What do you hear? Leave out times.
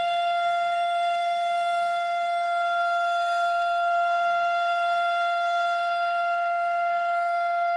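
Erick 2 hp fire siren sounding a steady full-alert tone: one held, unwavering pitch with slight swells in loudness.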